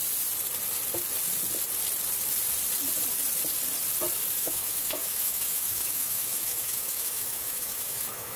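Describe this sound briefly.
Chopped onion, garlic and green chilies sizzling and frying in hot oil in a nonstick frying pan while a wooden spatula stirs them.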